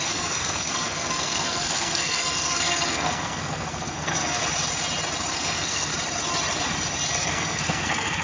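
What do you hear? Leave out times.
Engine-driven homemade bandsaw mill running steadily while its blade saws lengthwise through a teak log into boards.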